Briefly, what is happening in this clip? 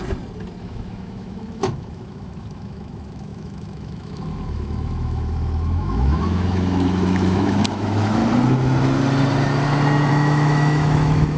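Yamaha 50 hp four-stroke outboard motor running low.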